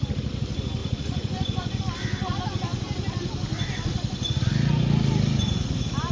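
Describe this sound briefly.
Indistinct voices of people talking in the background over a steady, fast-pulsing low rumble.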